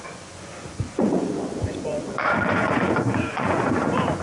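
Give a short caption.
A candlepin bowling ball strikes a rack of wooden candlepins.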